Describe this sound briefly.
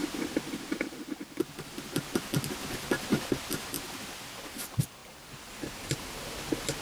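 Fine steel scribing needle scratching a drawing into the white coating on an axe blade, its tip ticking and scraping against the metal in faint, irregular small clicks.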